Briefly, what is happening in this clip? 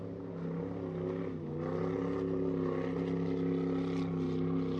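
Powerboat engines running at speed as boats pass close by.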